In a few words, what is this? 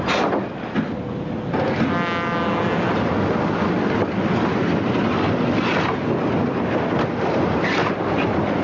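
roller coaster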